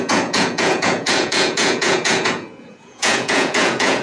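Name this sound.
chipping hammer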